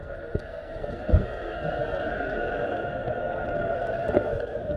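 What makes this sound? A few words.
sea scooter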